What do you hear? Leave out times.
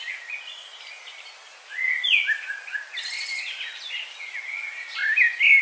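Wild birds chirping and calling in quick, overlapping bursts of short chirps, coming and going in clusters, over a faint steady hiss.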